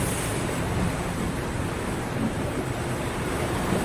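Small sea waves breaking and washing up a sandy beach: a steady wash of surf, swelling slightly right at the start.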